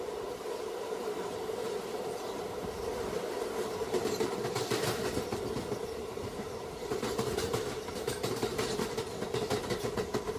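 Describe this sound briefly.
Kawasaki R211A New York City Subway car running along the track.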